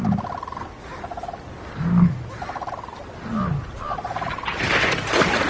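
American bison grunting: three low, downward-falling grunts a second or two apart. A louder rushing noise swells near the end.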